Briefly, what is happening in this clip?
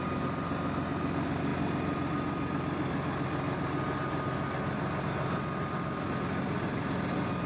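Diesel engine of an older White Freightliner cabover semi-tractor idling steadily.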